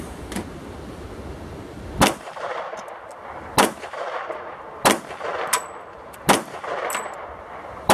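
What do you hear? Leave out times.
A .45 ACP pistol firing handloaded rounds.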